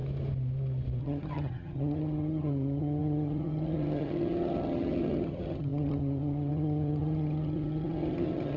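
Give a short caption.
1979 Volkswagen Golf GTI's four-cylinder engine heard from inside the cabin under race driving.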